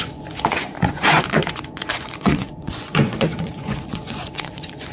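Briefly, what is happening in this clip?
A sealed cardboard booster box is ripped open.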